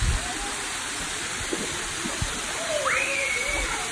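Steady rushing of a waterfall spilling into a shallow pool. About three seconds in, a short high call rises, holds and falls away.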